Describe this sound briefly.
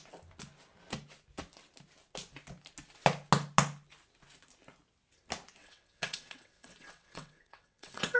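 Slime being kneaded and stretched by hand: irregular sticky clicks, pops and squelches.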